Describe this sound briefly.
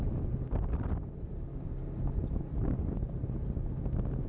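Polaris RZR side-by-side engine running steadily while driving over gravel, with wind on the microphone and scattered knocks from stones and bumps.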